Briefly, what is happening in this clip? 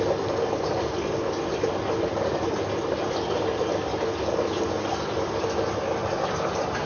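Water circulating through an NFT hydroponic system: a steady running and trickling of water with a faint steady pump hum underneath.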